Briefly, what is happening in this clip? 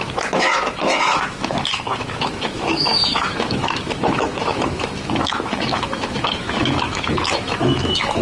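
Close-miked chewing of bakso meatballs, with many short mouth clicks and smacks throughout.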